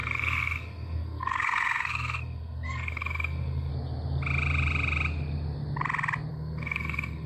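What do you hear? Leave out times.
Frog calling: about fifteen short trilled calls, irregularly spaced, the loudest ones very close and others fainter. A steady low hum runs underneath.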